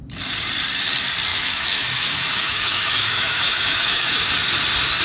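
Electric drill boring a 15/64-inch hole into a stucco wall: the motor starts about a third of a second in and runs steadily, getting a little louder, with a faint whine creeping up in pitch as the bit cuts.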